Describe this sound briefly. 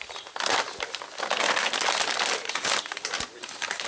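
Clear plastic wrapping crinkling and rustling in irregular handfuls as it is pulled open.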